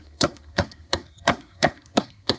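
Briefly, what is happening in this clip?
Hatchet chopping a wooden spoon blank of century-old fence-post wood, held against a wooden board.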